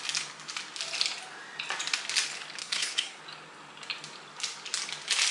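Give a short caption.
Close crackling and rustling noise from cookies being eaten and handled, with no speech.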